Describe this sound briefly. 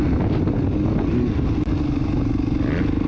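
Dirt bike engine running and revving, its pitch rising and falling repeatedly with the throttle.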